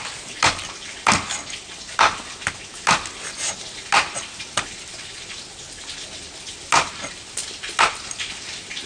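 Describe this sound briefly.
A knife and food being worked on a woven bamboo tray.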